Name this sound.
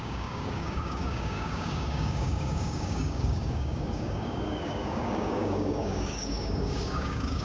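freight train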